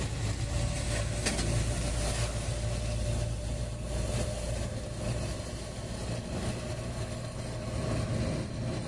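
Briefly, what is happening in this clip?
Engine and road noise heard from inside a moving vehicle's cab: a steady low rumble with a continuous drone.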